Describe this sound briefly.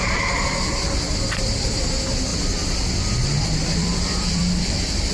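A steady, high-pitched chorus of insects shrilling without a break, with a few faint clicks over it.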